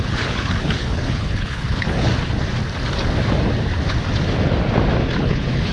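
Wind buffeting the microphone over a steady rush of water, with frequent short splashes as the hulls of a Hobie catamaran under sail slice through choppy water and throw spray.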